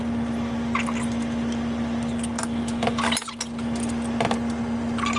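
Metal spoon scraping peanut butter out of a jar and clinking against a glass measuring cup: a few scattered clinks and knocks, the busiest in the middle, over a steady low hum.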